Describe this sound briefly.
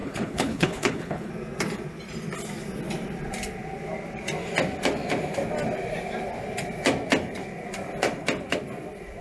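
Irregular sharp knocks and clicks of kitchen work, such as a knife on a cutting board and utensils on trays, over a murmur of background voices.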